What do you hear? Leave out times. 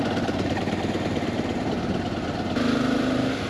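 Honda motorcycle's engine running at low speed in town traffic, mixed with wind and road noise.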